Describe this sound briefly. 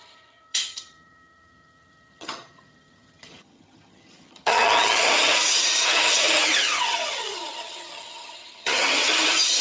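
Compound miter saw cutting chamfers into a 2x8 board.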